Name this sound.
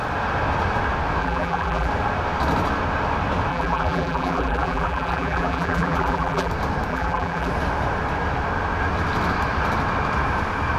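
train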